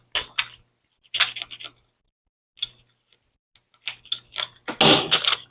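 Clear plastic transfer tape and an acrylic keychain blank crinkling and clicking as they are handled and rubbed with a plastic scraper: a string of short, scattered clicks, with one louder knock about four and a half seconds in.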